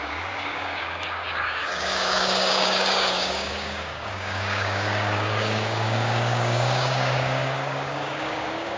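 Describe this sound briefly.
Car engine revving on snow-covered ice, its pitch climbing and dropping repeatedly as the car slides.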